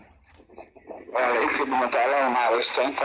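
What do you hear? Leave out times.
Speech only.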